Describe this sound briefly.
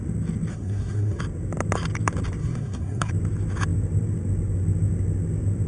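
Car cabin noise on a highway: a steady low drone of engine and tyres.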